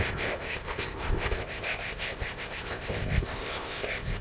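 Paintbrush scrubbing acrylic paint around in a plastic palette compartment, a quick, uneven run of scratchy rubbing strokes as yellow ochre and white are mixed into a gray.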